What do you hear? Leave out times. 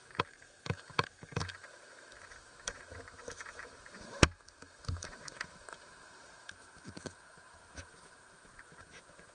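Scattered light clicks, taps and rustles from things being handled on a kitchen worktop and the camera being moved.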